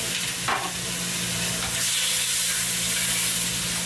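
Venison shanks searing in a very hot pot, sizzling steadily as they are turned and packed in with tongs. A couple of clicks within the first second, and the sizzle swells louder for a second or so about halfway through.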